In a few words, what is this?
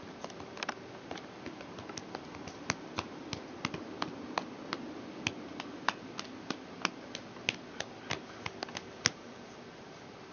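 clicks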